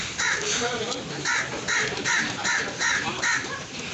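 A crow cawing over and over in a rapid series of short, loud caws, about two a second.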